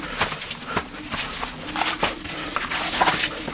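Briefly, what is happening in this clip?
A neoprene wetsuit rustling and rubbing as it is pulled on and adjusted, with many scattered soft clicks and slaps.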